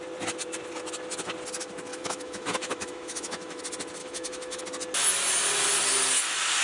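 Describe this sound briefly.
Stick welding on sheet steel: the arc crackles steadily over a constant hum.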